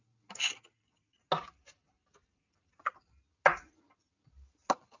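Paper snips cutting dark blue cardstock: about five short, sharp snips at uneven intervals, the loudest a little past the middle, as the tabs and flap of a card box are angle-cut.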